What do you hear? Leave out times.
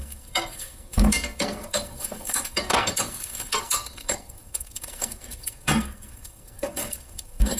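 Metal fireplace tongs knocking, clinking and scraping against burning Douglas fir logs and the iron grate as the logs are rearranged, amid the fire's crackling and popping: irregular sharp clicks and knocks, a few of them loud.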